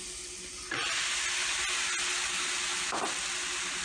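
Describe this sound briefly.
Grated beetroot sizzling as it hits hot melted butter in a frying pan.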